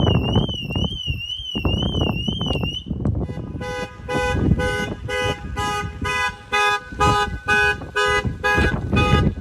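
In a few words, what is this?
car alarm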